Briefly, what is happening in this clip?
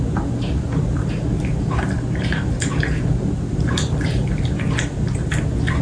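A cat eating canned turkey.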